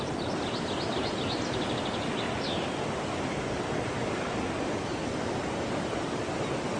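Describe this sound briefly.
Steady rushing of a flowing stream.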